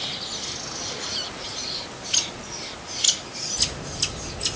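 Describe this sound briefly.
Nestling Lewis's woodpeckers begging inside the nest hole.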